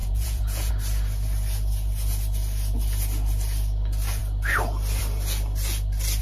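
A paintbrush working liquid wood hardener into the dry dead wood of an oak bonsai: a run of short, irregular scratchy bristle strokes over a steady low hum. A brief voice sound about four and a half seconds in.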